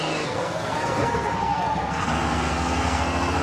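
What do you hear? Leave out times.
Pickup truck engines at full throttle under heavy load in a tug-of-war, with tyres spinning. The engine note rises and falls through the first part.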